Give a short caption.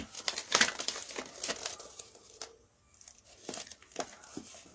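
Brown kraft wrapping paper crinkling and rustling as it is folded and creased around a small box.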